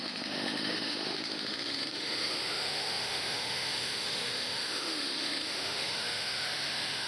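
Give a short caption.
Two-stroke Stihl chainsaw cutting into a sassafras stump while carving it. The engine runs hard.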